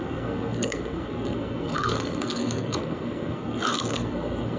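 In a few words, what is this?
chewing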